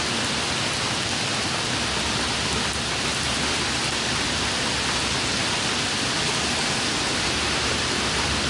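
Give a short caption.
Steady rain falling on wet pavement, an even hiss with no breaks or separate events.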